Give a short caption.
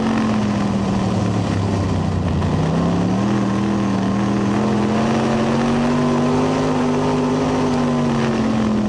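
Dirt late model race car's V8 engine at racing speed, heard from inside the cockpit. The revs climb and hold.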